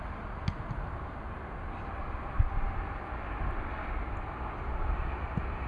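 Wind rumbling on the microphone on an open field, with a sharp smack under a second in from a football being kicked, and low thumps about two and a half seconds in and near the end.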